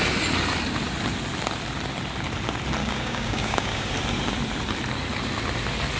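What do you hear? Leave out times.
Heavy rain pouring onto wet pavement and grass, a steady hiss with many close drops ticking.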